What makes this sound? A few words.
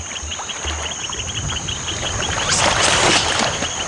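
monkeys splashing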